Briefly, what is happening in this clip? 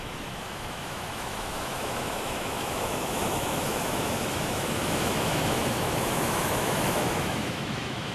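Sea surf breaking and washing over seaweed-covered rocks, a steady rushing noise, with wind rumbling on the microphone.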